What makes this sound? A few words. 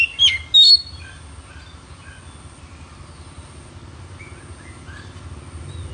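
magpie-robin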